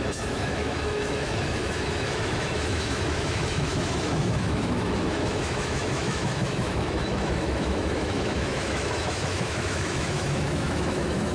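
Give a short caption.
Coal train's hopper cars rolling past close by: a steady noise of steel wheels running on the rails.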